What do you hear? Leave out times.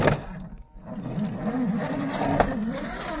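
RC scale crawler's 550 brushed motor and geared drivetrain whining under throttle, pitch rising and falling as it works over rock, with short pauses off the throttle.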